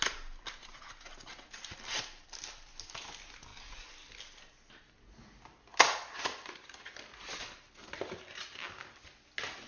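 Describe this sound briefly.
Cardboard box of trading-card packs being torn open and its foil-wrapped packs handled: continuous paper tearing and crinkling.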